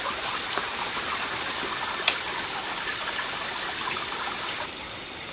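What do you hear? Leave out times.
Forest ambience: insects droning at one steady high pitch over an even hiss, with a handful of sharp knocks from bamboo poles being handled.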